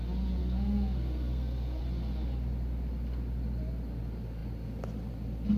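Bucket truck's engine running steadily at a distance, giving a low, even hum that does not rise or fall, with one sharp click about five seconds in.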